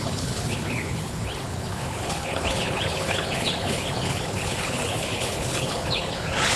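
A run of short, high chirping animal calls, repeated several times a second, over steady outdoor background noise, with a short rustling noise near the end.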